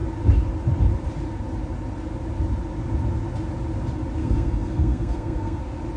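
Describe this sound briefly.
Steady low rumble of a train running on rails, heard from inside a passenger coach, with a faint steady hum and scattered sharp metallic clicks and clanks.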